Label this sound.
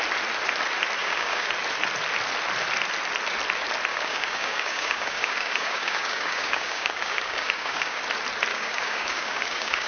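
applause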